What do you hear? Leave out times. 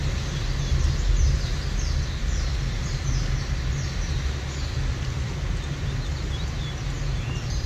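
Outdoor ambience: many small birds chirping high and quick, over a low, uneven rumble.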